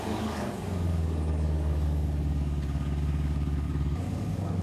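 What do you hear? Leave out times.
Racing car engines idling in a slow-moving queue, with revs rising and falling in short throttle blips.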